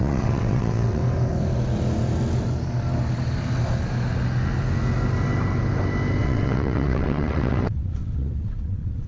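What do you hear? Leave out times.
ATV and side-by-side engines running, their revs rising and falling.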